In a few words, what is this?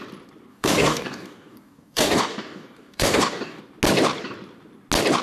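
rifle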